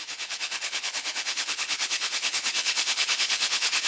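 A rapid, even pulsing hiss, about eight pulses a second, growing slowly louder.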